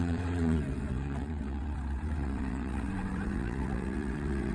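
Volkswagen TDI diesel engine in a Willys Jeep, revving under load as the Jeep crawls over rock ledges. The engine speed rises and falls in the first second or so, then holds steadier and climbs slowly.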